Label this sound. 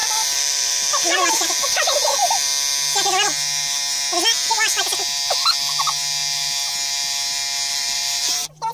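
electric shaver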